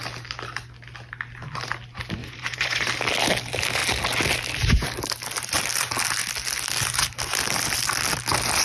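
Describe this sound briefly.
Thin plastic shrink wrap being peeled off a Blu-ray case and crumpled in the hand.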